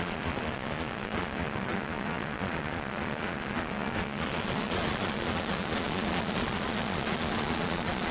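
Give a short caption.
DJI F550 hexacopter's six brushless motors and propellers running in flight, heard from a camera on the craft: a loud, steady hum over a hiss of rushing air, its pitch shifting slightly a couple of times as the motor speeds change.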